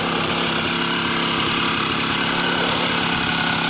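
Honda CR250's single-cylinder two-stroke engine idling steadily.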